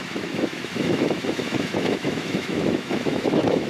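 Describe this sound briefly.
JR Kyushu 415 series AC/DC electric train running, a steady rumble at an even level throughout.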